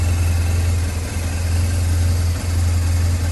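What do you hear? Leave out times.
BMW R1200 GS boxer-twin engine idling steadily, a low, even engine note.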